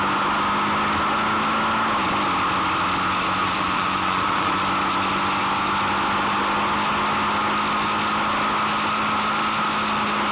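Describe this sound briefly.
Motorcycle engine running at road speed under heavy wind rush on a bike-mounted camera.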